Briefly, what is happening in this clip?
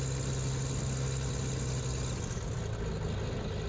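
Cessna T310R's twin piston engines droning steadily.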